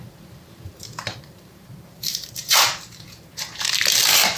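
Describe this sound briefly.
Plastic wrapping of sliced cheese crinkling and tearing in two spells of rustling bursts as the slices are pulled from it, with a single soft knock between them.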